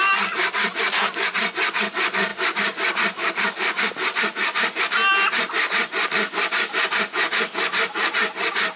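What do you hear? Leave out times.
Hand saw cutting a wooden beam with quick, steady back-and-forth strokes.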